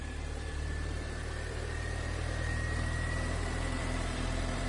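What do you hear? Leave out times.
2004 Honda Civic's 1.7-litre four-cylinder engine idling steadily just after starting.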